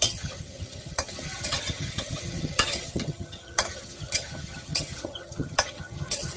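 A long metal spatula scraping and knocking irregularly against a steel karai as fish pieces are stirred and fried in oil and mustard-spice paste, with a steady sizzle underneath.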